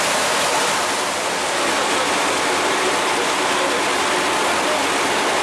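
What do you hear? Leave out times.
Steady rushing noise of a dive boat under way: water and wind rushing past the open deck, with a faint engine hum beneath.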